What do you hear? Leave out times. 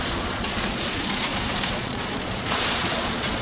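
Korean pancakes (buchimgae) sizzling in oil on a large round griddle.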